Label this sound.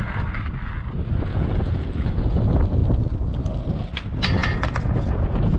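skateboard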